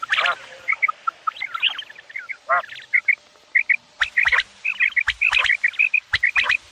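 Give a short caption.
Common quail calling: a dense, continuous run of short, sharp chirping calls, some overlapping, with occasional click-like notes.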